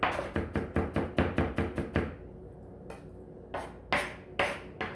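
Chef's knife rapidly chopping a shallot fine on a cutting board, about six quick knocks a second. The knocks stop for about a second and a half midway, then come back as a few louder, spaced strokes near the end.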